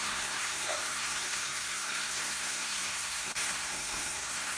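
Loud steady sizzling as crushed tomato hits a hot stainless-steel pan of frying green beans and is stirred in with a wooden spoon. There is one sharp click about three and a half seconds in.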